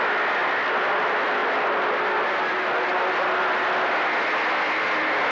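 Steady hiss of CB radio static through an open-squelch receiver between transmissions, with faint steady whistle tones mixed in. The band noise is typical of weak, long-distance skip conditions.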